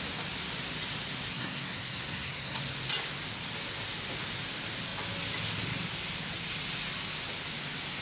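Shrimp and vegetables stir-frying in a steel wok over a charcoal fire: a steady sizzle and hiss, with the metal ladle scraping and clinking against the wok, one sharp clink about two and a half seconds in.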